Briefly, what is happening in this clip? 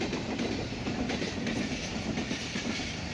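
A Pakistan Railways passenger train on a steel girder bridge: the diesel locomotive's engine drones steadily as it approaches.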